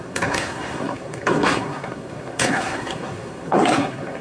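A spatula stirring watery hog plum chutney as it boils in a metal wok, scraping and knocking against the pan four times about a second apart. The last knock, near the end, is the loudest.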